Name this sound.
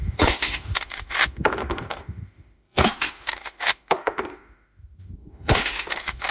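rifle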